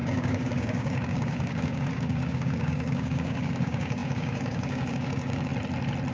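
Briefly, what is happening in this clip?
Drag car's engine running loud at the starting line.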